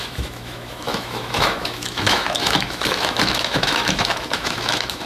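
Crinkly plastic bag of Sun Chips being handled, giving a run of many short, irregular crackles.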